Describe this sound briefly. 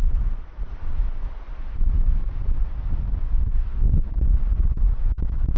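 Strong wind buffeting a clip-on microphone.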